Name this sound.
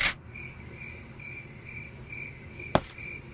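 cricket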